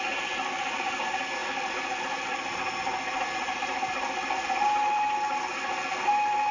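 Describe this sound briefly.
Small geared electric motor of a toy Thomas train running, a steady whir with rapid clicking from its gears.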